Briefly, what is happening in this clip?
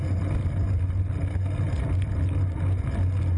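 Steady wind and road rumble on a seat-post-mounted GoPro Hero 2 as the bicycle rides over wet pavement: a loud, constant low drone with an even noise above it.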